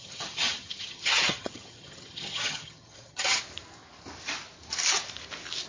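Footsteps scuffing on gritty concrete and gravel: short scrapes about once a second, with louder ones every couple of seconds.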